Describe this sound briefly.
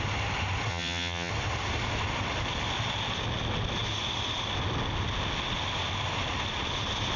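Freefall wind rushing over the camera's microphone at skydiving speed: a loud, steady rush.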